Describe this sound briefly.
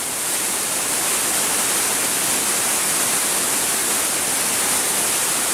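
Waterfall and river in spate after heavy rain.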